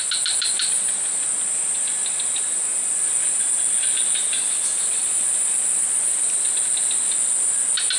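Steady, high-pitched drone of an insect chorus. A quick run of about five sharp clicks comes just after the start and again near the end.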